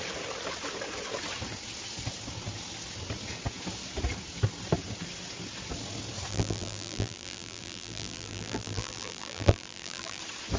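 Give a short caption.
Stainless steel pot and lid knocking and clattering against a metal kitchen sink as they are handled for washing.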